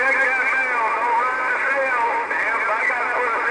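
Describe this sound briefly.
Distant voice received on a Galaxy CB radio, coming through steady static with a thin, narrow telephone-like sound and too garbled to follow.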